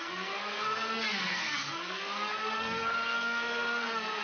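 Electric jigsaw cutting a wooden board. The motor runs as a loud whine whose pitch sags and recovers as the blade loads up, with a marked dip about two seconds in.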